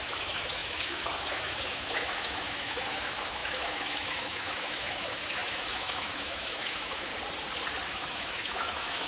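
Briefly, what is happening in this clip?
Water from a tall cave waterfall coming down as drops and spray, pattering steadily on rock like rain.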